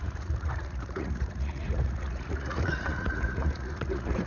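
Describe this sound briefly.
Wind rumbling on the microphone in an open fishing boat, with scattered knocks and splashes as a walleye is landed in a landing net.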